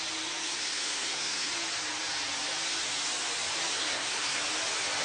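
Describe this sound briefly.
Turbocharged diesel engine of a super stock pulling tractor running at full power under load as it hauls the sled: a dense roar with a loud high turbo hiss over a wavering low engine note.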